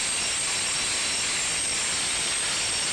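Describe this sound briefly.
DeWalt angle grinder with a segmented cup wheel grinding rust and paint off a steel fire escape post: a loud, steady grinding noise with a thin high whine.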